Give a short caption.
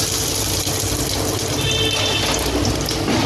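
Hot oil in a kadai sizzling and crackling as asafoetida (hing) is dropped in for the tadka (tempering).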